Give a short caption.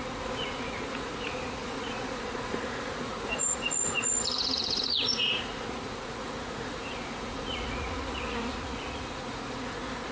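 Steady buzzing of a honey bee swarm flying around a hive box as it is being hived.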